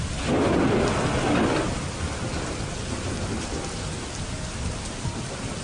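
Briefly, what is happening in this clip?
Steady rainfall.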